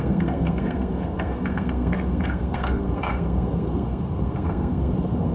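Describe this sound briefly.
Phillips screwdriver backing small screws out of a plastic housing: faint fine ticking as the screws turn, with a dozen or so light clicks of metal and plastic scattered through, over a steady low hum.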